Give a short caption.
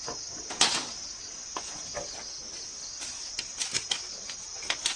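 Steady high-pitched chirring of insects.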